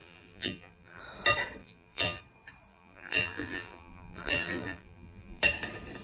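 Metal knife and fork clinking and scraping on a plate while food is cut and scooped: six or so sharp clinks about a second apart, two of them louder, with quieter scraping between.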